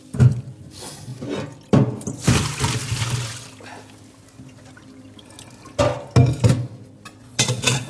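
Water splashing as a stainless steel pot is filled at a kitchen tap and tipped out into a metal sink to cool boiled courgettes. A rush of pouring water comes about two and a half seconds in, with several clanks of the pot against the sink.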